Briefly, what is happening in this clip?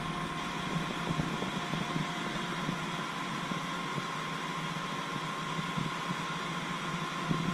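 Steady drone of ship's machinery and ventilation heard inside an engine control room: an even hiss with a few constant hum tones running through it.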